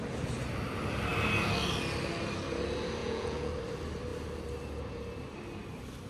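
A vehicle passing on a city street at night, over a steady traffic rumble. It grows loudest about a second in, with a thin whine, then slowly fades away.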